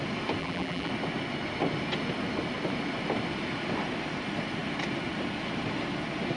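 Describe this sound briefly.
Steady rumble with a high whine from a parked Boeing 737 and the ramp around it. Scattered knocks and clacks come through it as people with wheeled bags climb the metal airstairs.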